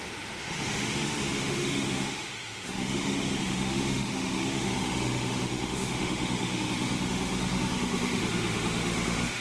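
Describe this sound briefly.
Heavy diesel truck engines in several clips cut together.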